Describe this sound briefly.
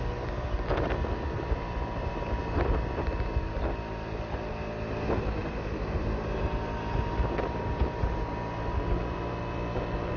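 Moped engine pulling away from a stop.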